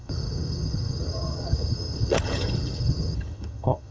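A golf club striking a ball: one sharp crack a little past halfway, over a steady high-pitched buzz and a low rumble of wind.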